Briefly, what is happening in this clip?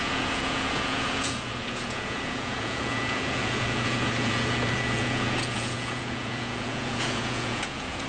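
Steady machine hum and rushing noise of a commercial kitchen.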